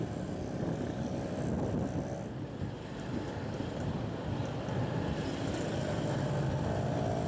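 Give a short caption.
Riding a motor scooter in traffic: wind buffets the microphone over the scooter's engine and the road noise.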